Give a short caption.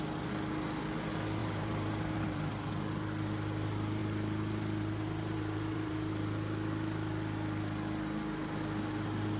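Honda walk-behind lawn mower's four-stroke engine running steadily under load as the mower cuts through grass and fallen leaves.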